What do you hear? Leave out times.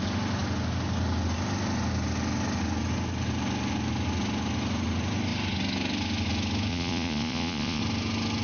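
Small engine of a homemade all-terrain vehicle running under load as it drives through swamp water.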